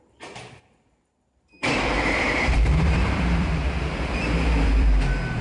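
A 2015 Audi SQ5's 3.0-litre V6 on its stock factory exhaust starting up. It catches suddenly about one and a half seconds in, flares up, then settles into a loud, steady idle, swelling again briefly near the end.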